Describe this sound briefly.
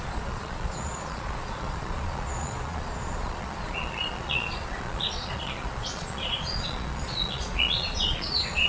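Small songbirds singing in rapid, high, twittering phrases in three bouts.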